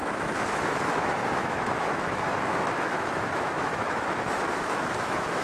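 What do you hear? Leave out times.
Steady rush of wind over a helmet-mounted camera's microphone on a motorcycle travelling at road speed, with road and tyre noise blended in.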